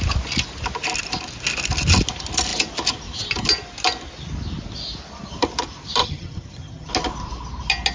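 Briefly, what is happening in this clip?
Scattered metallic clicks and clinks of hand tools, a small ratchet with extension and socket, being worked against metal under a scooter, over a steady low rumble.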